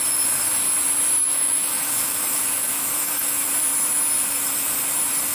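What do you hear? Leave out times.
Steady whooshing hiss of a surgical smoke evacuator drawing air through its nozzle, with a low steady hum under it, clearing the plume as a radio wave surgery tip burns down a mole.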